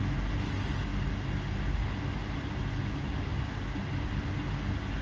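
Steady low hum of air conditioning in a large hall, with a few constant low tones under a faint hiss.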